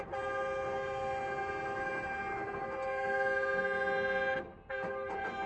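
A vehicle horn blown long and steady, a multi-tone blare held for about four and a half seconds, cut off briefly about four and a half seconds in, then sounding again.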